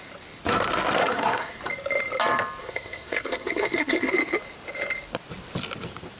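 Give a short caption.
Small hot peppers being dropped and pushed by hand into a glass jar: irregular clinks and taps against the glass, with rustling as they are packed down, and the jar ringing briefly after some of the knocks.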